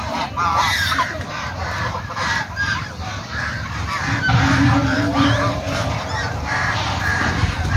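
Domestic fowl calling with repeated short honking cries, some gliding up or down in pitch. A low rumble grows louder near the end.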